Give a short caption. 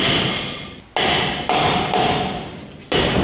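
A hammer striking a stuck front brake drum again and again to knock it loose from the hub.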